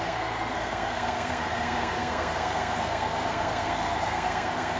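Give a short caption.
Engine of a truck-mounted crane running steadily under load while it lifts a sailboat in slings.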